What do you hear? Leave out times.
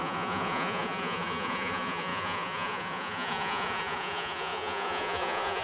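De Havilland Canada DHC-8-301 (Dash 8-300) turboprop airliner, its Pratt & Whitney Canada PW123 engines and propellers running loud as it lands and rolls past.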